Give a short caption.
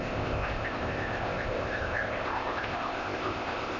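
Self-propelled sugar beet cleaner-loader running steadily, its diesel engine humming under a dense rattle of beets tumbling over the spiral cleaning rollers of the intake table and up the conveyor.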